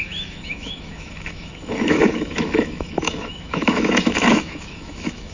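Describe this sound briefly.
Loose gravel crunching and crackling under the plastic wheels of a child's ride-on toy excavator as it is scooted along, in three bursts, with a steady high insect whine behind.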